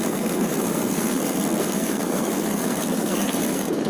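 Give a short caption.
Steady rushing noise of travel along a road, wind and vehicle noise on the microphone, with no clear engine note.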